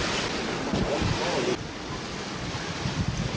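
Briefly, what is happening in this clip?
Steady rushing wind and surf noise on the microphone.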